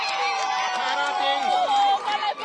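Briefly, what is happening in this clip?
A large crowd of spectators cheering and shouting, many high voices yelling at once.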